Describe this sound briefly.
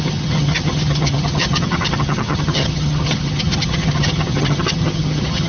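Pen nib on paper: quick short scratching strokes and light taps as lines are hatched in, coming in busier spells, over a steady low hum.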